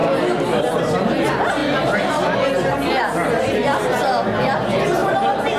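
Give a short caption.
Many people talking at once in a large room: a steady hubbub of overlapping conversations in which no single voice stands out.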